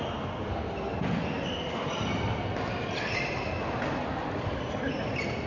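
Badminton rally on a hardwood gym court: a racket strikes the shuttlecock about a second in, with sneakers squeaking briefly and feet moving on the floor. Background chatter carries through the hall's echo.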